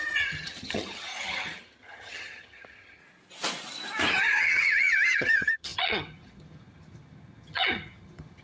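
A cat and a puppy squaring off: hissing, then a loud, wavering high-pitched cry as the cat lunges. After a cut, a husky puppy gives three short yelps, each sliding steeply down in pitch, over a low steady hum.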